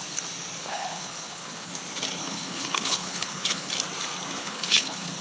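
Dry leaf litter crackling and rustling in short, irregular clicks as the monkeys shift on the ground, thickest in the second half, over a low steady background hum.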